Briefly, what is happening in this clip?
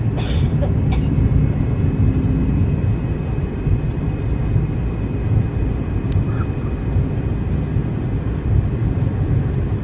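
Cabin noise of an American Airlines MD-80 (Super 80) taxiing on its rear-mounted Pratt & Whitney JT8D engines.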